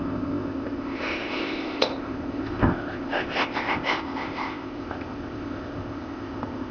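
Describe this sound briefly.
Hand scraping with a small metal tool on a small part.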